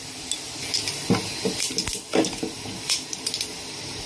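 A handful of sharp, scattered clicks and light metallic clinks in a steel pressure cooker holding mustard seeds in hot oil, as asafoetida is added to the tempering, with a faint sizzle underneath.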